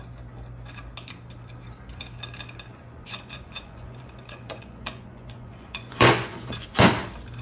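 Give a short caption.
Small steel parts (nuts, washers and cut-off bolt heads) clinking and tapping against an aluminium transmission valve body as they are fed into a stuck valve's bore and worked with a pick, with scattered sharper knocks.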